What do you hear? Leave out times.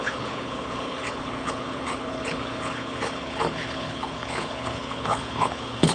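A sheet of vinyl upholstery material being cut and handled: faint rustling and a few sharp clicks, over a steady hum.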